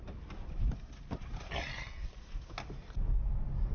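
Knocks and clicks of someone climbing into a car and pulling the door shut, with a brief high squeak near the middle. A little after three seconds in, the low steady rumble of the car driving on the road takes over and is the loudest part.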